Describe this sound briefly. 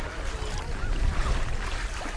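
Feet wading through ankle-deep seawater over sand, with wind buffeting the microphone as a steady low rumble.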